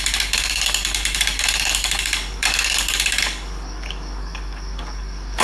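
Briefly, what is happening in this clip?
Plastic toy track playset clicking and clacking as its pieces, buttons and levers are handled.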